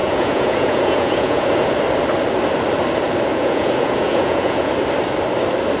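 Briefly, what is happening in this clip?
Freight train of tank wagons rolling across a bridge: a steady, dense rumble that slowly fades as it draws away.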